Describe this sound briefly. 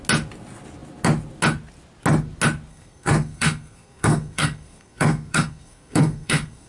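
Blacksmith's hammer striking a red-hot steel axe head on an anvil to forge the blade, each blow ringing briefly.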